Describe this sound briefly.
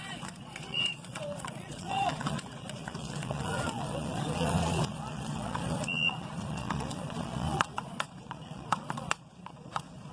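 Frescobol paddles hitting a small ball back and forth in quick, regular knocks.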